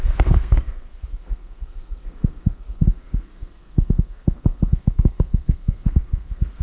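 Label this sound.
footsteps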